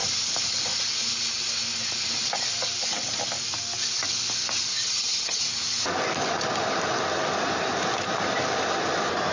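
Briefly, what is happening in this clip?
Bacon sizzling in a dry wok as it is stir-fried, a steady hiss with scattered sharp clicks as it is stirred.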